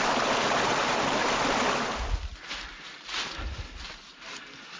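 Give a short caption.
Footsteps crunching on a rocky, leaf-covered trail.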